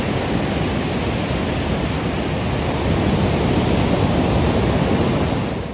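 Steady rush of surf with wind buffeting the microphone, fading out near the end.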